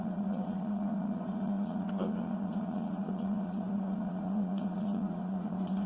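Instant Pot air fryer oven running: its fan and rotisserie motor give a steady hum with a fan's rush of air, while a whole chicken turns in the mesh basket.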